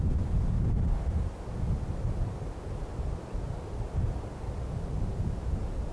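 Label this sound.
wind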